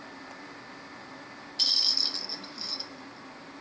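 A kitten batting a cat toy ball, which gives a high-pitched rattle for about a second starting near two seconds in.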